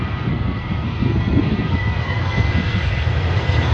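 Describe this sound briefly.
Ryanair Boeing 737-800 jet engines at take-off power as the plane rolls down the runway past the listener.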